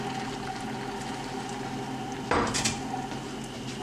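Cookware knocking: one sharp clink about two and a half seconds in, followed by a few lighter knocks, over a steady low hum.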